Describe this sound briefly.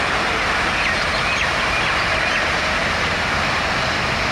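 A pair of ALCO WDM-3A diesel locomotives heard from far off as they approach: a steady, distant engine rumble and rail noise that holds level throughout.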